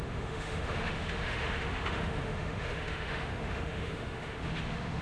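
Steady low rumble of wind and a sailboat's motor running, with a few faint rustles.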